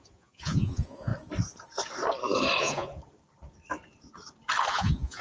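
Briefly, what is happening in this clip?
Water splashing and dripping in irregular bursts.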